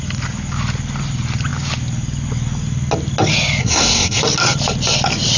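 Metal spoon scooping soft green plant jelly in a large stainless-steel tray. Light clicks of spoon on metal come first, then a run of louder scraping from about two-thirds of the way in. A steady low hum runs underneath.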